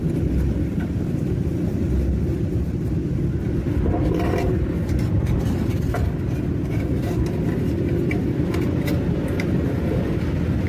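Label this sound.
fuel sender unit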